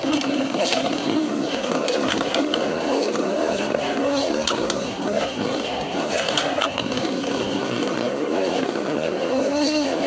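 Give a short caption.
Enduro motorcycle engine heard onboard, ridden hard on a dirt track: its pitch rises and falls over and over as the throttle is opened and shut, with scattered sharp knocks.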